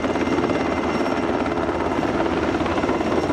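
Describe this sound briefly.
Sikorsky UH-60 Black Hawk helicopter, its twin turboshaft engines and rotors running loud and steady with a high whine as it descends, hovers and touches down.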